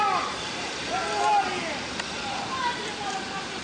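Indistinct voices of people talking, over steady outdoor background noise.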